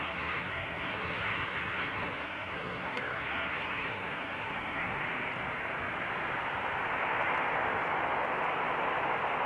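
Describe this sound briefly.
Jet airliner engines heard at a distance during a takeoff.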